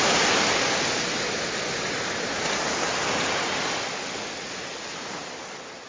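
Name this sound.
ocean waves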